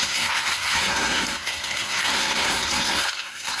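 Thin plastic carrier bag and packaging crinkling and rustling as groceries are pulled out by hand, with a crackle of many small clicks.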